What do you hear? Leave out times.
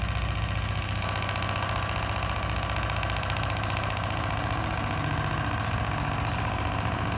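A motor running steadily, a constant low hum with no change in speed.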